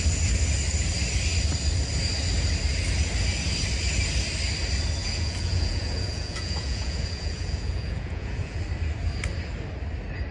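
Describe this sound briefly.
Low rumble of a freight train rolling away just after its last car clears the crossing, slowly fading.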